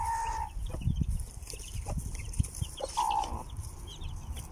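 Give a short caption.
Domestic chicken chicks peeping continuously in a dense chorus of short high chirps, with scattered sharp taps.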